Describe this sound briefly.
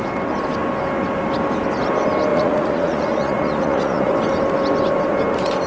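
Jet engines of an Air India twin-engine wide-body airliner landing.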